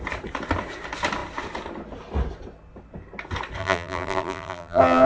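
Trading cards being handled on a tabletop: irregular light rustles and clicks with a short pause halfway. Near the end a man's voice begins.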